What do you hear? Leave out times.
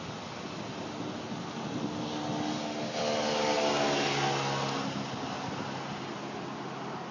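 A motor vehicle driving past.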